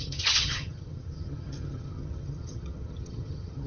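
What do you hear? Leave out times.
Low rumble and rustling from a phone camera being handled and moved, with a few short scuffs, as it is set up over the motorcycle.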